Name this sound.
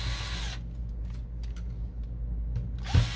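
electric screwdriver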